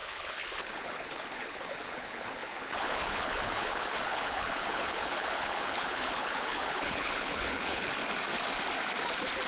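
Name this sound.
stream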